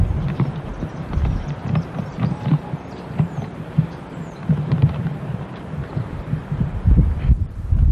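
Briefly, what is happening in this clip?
Wind gusting against a camcorder's microphone, with uneven low rumbling buffets.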